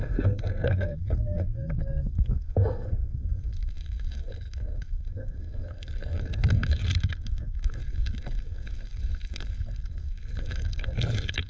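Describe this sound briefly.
Underwater sound near the seabed: a constant low rumble of moving water, with stones clicking and scraping as a hand digs through the rocky bottom, and several louder surges of water noise.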